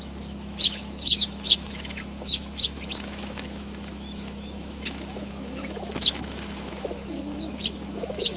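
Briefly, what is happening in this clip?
A flock of sparrows chirping in short, sharp, scattered notes, with the wingbeats and occasional low coos of a feral pigeon flapping at a bird feeder, over a steady low background hum.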